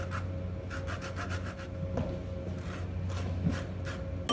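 Orange peel being zested on a fine stainless-steel rasp grater: quick scraping strokes in short runs. Near the end come a few sharp clinks, louder than the scraping.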